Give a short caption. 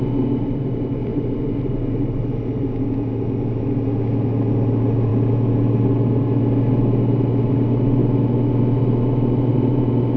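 Honda Gold Wing motorcycle engine running steadily at highway cruising speed, heard from on the bike with wind rush.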